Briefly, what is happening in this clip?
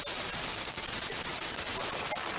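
Shallow stream water running steadily past the microphone, with a few faint clicks and knocks from a spade working in mud and stones in the streambed.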